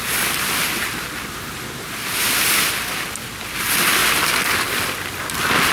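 Nylon fabric of a Lightline Gear tent rustling and swishing as it is handled and lifted during pitching, in about five swells roughly a second and a half apart, with some wind on the microphone underneath.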